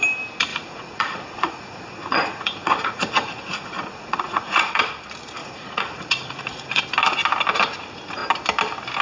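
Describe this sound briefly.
Hands working a small trimmer carburetor and its rubber fuel lines into a plastic fuel tank: scattered rubbing and scraping with small plastic clicks and taps.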